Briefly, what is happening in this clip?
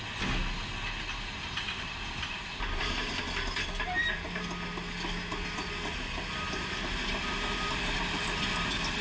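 Cat 336E hydraulic excavator at work.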